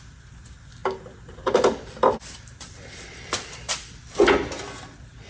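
Sheet-metal bending brake being worked to bend an aluminum panel 90 degrees: a string of about six separate clunks and metallic knocks, some ringing briefly, the loudest about one and a half seconds in.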